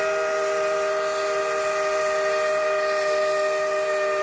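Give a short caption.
Steam locomotive whistle, several notes at once.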